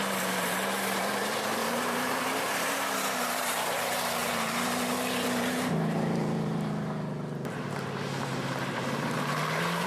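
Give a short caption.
Ford sedan engine held at high revs with the rear tyres spinning on gravel in a burnout, the engine note rising and falling.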